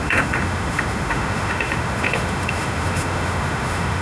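A scatter of light clicks and taps as a new Kawasaki oil filter is handled and threaded by hand onto the ZX6R engine's filter mount. The sharpest click comes about a third of a second in, and the rest fall over the next few seconds.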